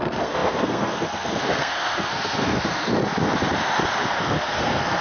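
Hurricane Sandy's strong wind buffeting the microphone in uneven gusts, with storm surf breaking against a seawall underneath.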